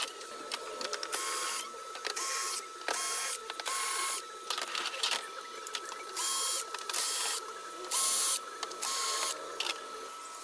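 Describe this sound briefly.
Cordless drill-driver backing out the screws of a flat-screen TV's plastic back cover.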